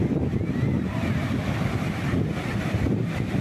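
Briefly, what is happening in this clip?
Sea surf breaking and washing up a sandy beach, heavily overlaid by wind buffeting the microphone as a steady low rumble.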